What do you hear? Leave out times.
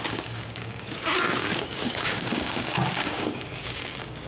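Plastic shrink wrap on a cardboard box being slit with a utility knife and torn off, crinkling and crackling in irregular bursts with several sharp, loud rips.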